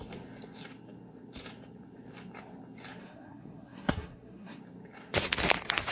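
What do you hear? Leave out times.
Mouth chewing a large, juicy raw Carolina Reaper x Scotch Bonnet pepper pod: irregular wet smacks and crunches, with a steady low hum behind.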